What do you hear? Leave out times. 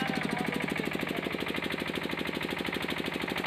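New Swaraj 14 bhp water-cooled diesel engine running a 10 kVA generator set, going steadily with a rapid, even firing beat.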